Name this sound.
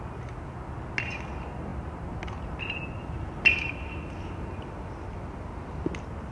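baseball bat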